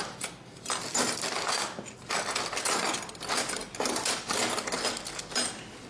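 A knife scraping a spread across crisp toasted bread: a run of short, irregular rasping strokes.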